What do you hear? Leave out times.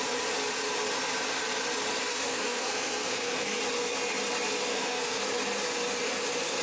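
VH800P vapor blasting machine's gun spraying a water-and-abrasive slurry driven by compressed air onto an aluminium cylinder head: a steady, loud hiss with a faint steady tone under it, unbroken throughout.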